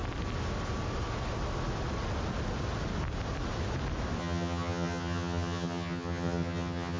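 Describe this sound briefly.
Cessna 172's piston engine and propeller running steadily on landing approach, mixed with heavy wind rush on the microphone.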